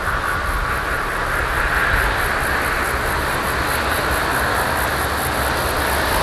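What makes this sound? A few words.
insects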